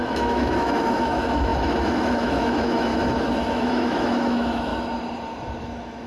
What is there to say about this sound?
Soundscapes > Urban
ratikka15 copy
The tram driving by was recorded In Tampere, Hervanta. The sound file contains a sound of tram driving by. I used an Iphone 14 to record this sound. It can be used for sound processing applications and projects for example.